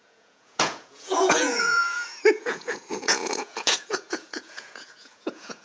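A person is struck with a sharp smack about half a second in and lets out a loud pained cry that falls in pitch, followed by a quick run of short sharp sounds.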